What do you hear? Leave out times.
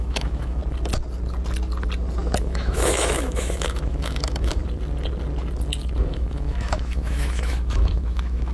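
Small crabs in spicy chili sauce being cracked apart by hand and eaten close to a clip-on microphone: a steady run of shell crunches, bites and wet sucking sounds, with a few longer, louder slurps, over a steady low hum.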